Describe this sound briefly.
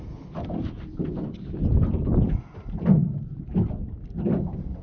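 Small waves slapping irregularly against the hull of a drifting jon boat, with wind rumbling on the microphone.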